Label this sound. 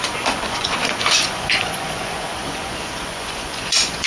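dry twigs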